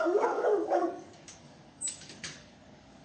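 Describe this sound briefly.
Dog barking in bouts of quick, evenly spaced barks.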